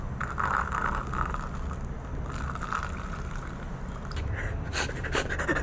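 Water poured from a plastic bottle into a clear plastic cup, a trickling splash lasting about three seconds. Near the end come several short, sharp clicks and rustles.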